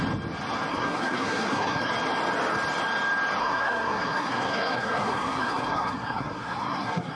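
Airbus A330 airliner's jet engines on final approach: a steady rushing jet noise with a thin, high, even whine running through it.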